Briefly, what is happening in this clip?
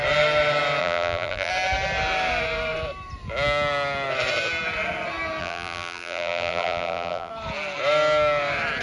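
A flock of Zwartbles sheep bleating, many calls overlapping one after another without a break: hungry sheep calling for their feed.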